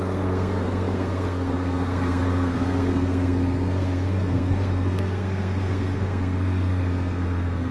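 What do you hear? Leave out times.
Loud road rumble of a vehicle following a fire tanker truck.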